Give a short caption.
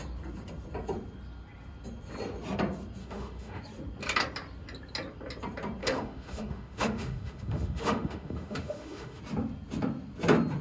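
Handling noises of nylon cord being wrapped and pulled tight around metal square tubing: rope rubbing and sliding.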